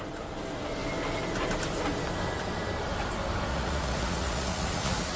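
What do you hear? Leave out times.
Scania N94UB Omnidekka double-decker bus under way, heard from inside the lower-deck saloon: the steady drone of its rear-mounted diesel engine with road rumble, and scattered clicks and rattles from the bodywork and fittings.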